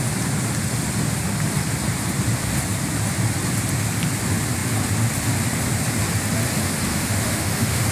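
Steady rushing noise of fast-flowing water in the channel beside the path, an even hiss over a low rumble.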